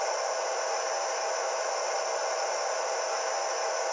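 Steady hiss with a constant mid-pitched hum from the sound decoder of an HO-scale Athearn rotary snow plow model, played through its small speaker.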